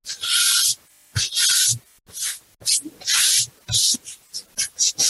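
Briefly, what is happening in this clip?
Dried masking fluid being rubbed off Arches watercolour paper.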